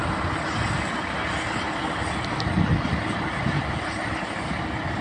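Double-decker bus running with a steady low rumble.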